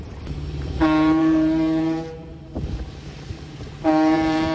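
Two long foghorn blasts about three seconds apart, each a steady tone lasting over a second, with a deeper steady horn tone sounding under the first, over a constant rumble of wind and water.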